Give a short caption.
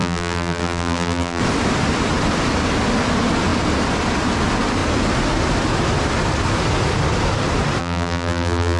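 Fast mountain river rushing through rapids: a loud, steady, unbroken wash of water noise.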